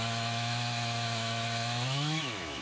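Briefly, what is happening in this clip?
Stihl two-stroke chainsaw cutting through a cherry stump at high revs under load. The engine speed dips briefly several times as the chain bites into the wood.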